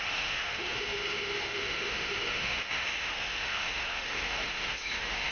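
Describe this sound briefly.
Belt-driven grinding wheel running steadily.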